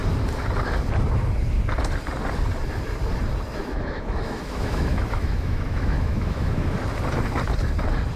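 Wind buffeting the microphone of an action camera on a mountain bike riding fast downhill, a steady loud rumble with the tyres rolling over the dirt trail. A few sharp knocks come from the bike over bumps, about two seconds in and again near the end.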